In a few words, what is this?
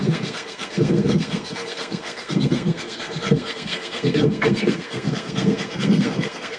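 fire plough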